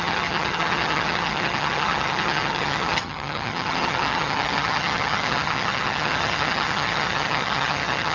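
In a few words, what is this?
diesel engine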